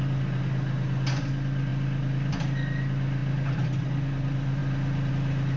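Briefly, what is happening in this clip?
Kubota B2650 compact tractor's diesel engine idling steadily, just after being started.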